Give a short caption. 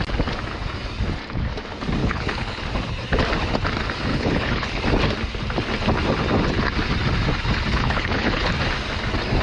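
Mountain bike rolling fast over a rocky trail: tyre roar, rattling of chain and frame over stones, and wind on the helmet-mounted microphone.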